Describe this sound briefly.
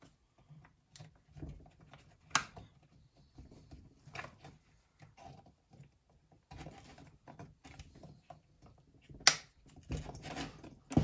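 Irregular clicks, knocks and thunks of plastic and metal parts being handled and taken off a Partner 350 chainsaw to get at its Walbro carburetor.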